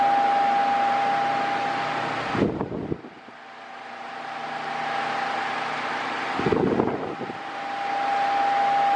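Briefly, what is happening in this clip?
Mondial Maxi Power 40 cm 140 W table fan running at top speed while oscillating: a rush of air with a steady motor whine above it. The owner calls it very noisy, with the motor plainly heard over the wind.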